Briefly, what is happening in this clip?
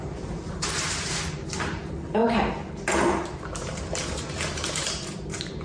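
Rustling and crinkling of a small taped mesh bag being handled, with sharp scissor clicks as the tape is worked at.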